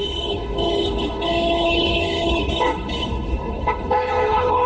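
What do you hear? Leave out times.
Car horns of a wedding convoy honking in celebration: several horns at different pitches sound together in long, overlapping blasts that break off and start again, over the low rumble of passing cars.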